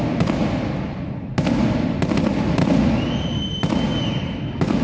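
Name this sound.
fireworks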